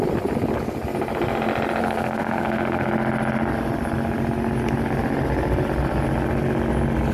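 Ship's diesel engine running with a steady hum, heard from the ferry's deck. A louder buzzing engine note is added from about one and a half seconds in and cuts off suddenly about three and a half seconds in.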